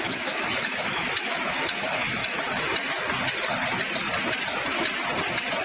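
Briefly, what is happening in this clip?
Wood wool machine running under load as its knives shave a log into fine strands.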